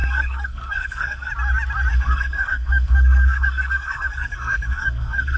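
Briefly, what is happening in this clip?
A large flock of snow geese calling and honking together.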